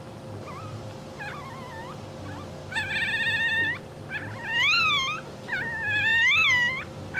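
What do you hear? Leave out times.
Newborn English bulldog puppies squeaking and mewling in their sleep. There is a string of about fifteen short, high calls that rise and fall in pitch, some in quick pairs, over a steady low hum.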